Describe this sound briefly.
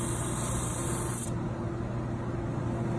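CWI SandX 26-inch dual drum sander running steadily, a constant motor hum, as wood is carried through under its sanding drums on the conveyor belt.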